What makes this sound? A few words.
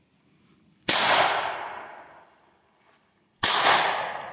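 pistol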